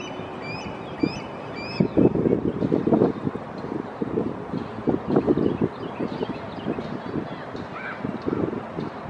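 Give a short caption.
Gusts of wind buffeting the microphone.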